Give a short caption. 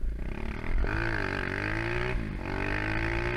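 Engine of a 250cc four-stroke dirt bike heard from on board while riding along a gravel road, its pitch rising and dropping with throttle and gear changes.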